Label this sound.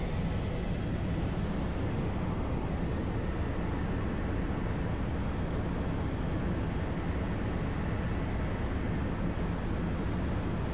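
helicopter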